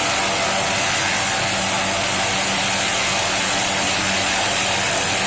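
MD 500E helicopter running on the ground: its Allison 250 turboshaft and turning main rotor make a loud, steady turbine whine and rotor noise with a few steady tones beneath.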